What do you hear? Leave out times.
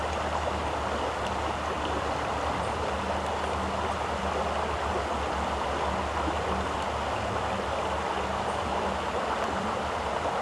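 Steady rushing of running water.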